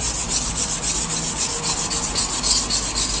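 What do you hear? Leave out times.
Charcoal stick scratching across drawing paper in repeated shading strokes, laying in a dark tone.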